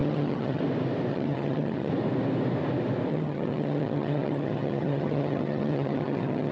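Freight train wagons rolling past on the tracks below, a steady rumble of wheels on rail. By near the end a second freight train is passing the other way on the next track.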